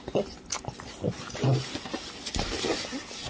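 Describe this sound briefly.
French bulldog chewing and smacking on small hand-fed bites: quiet, irregular wet clicks of its jaws and tongue.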